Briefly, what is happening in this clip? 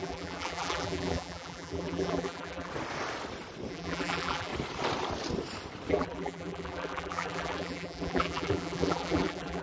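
Wind rushing over the microphone of a camera carried by a downhill skier, swelling and falling in uneven gusts, with skis scraping and hissing over the packed snow through carved turns.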